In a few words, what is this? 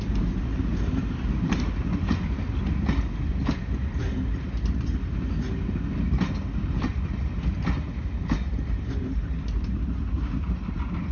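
diesel locomotive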